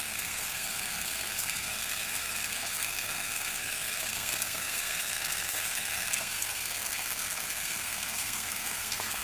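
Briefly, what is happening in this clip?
Mapo tofu sauce simmering in a hot sandwich pan over a lit gas burner.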